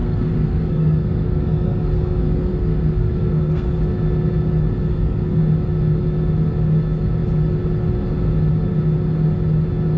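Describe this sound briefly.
Airbus A319 cabin noise while taxiing: the jet engines run at low thrust with a steady drone and a constant low hum, some thin tones above it, and no rise in power.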